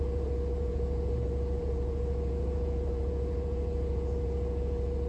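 Fisher & Paykel WM1480P front-loading washing machine in its intermediate spin, the drum spinning at a steady speed: a steady motor whine over a low hum.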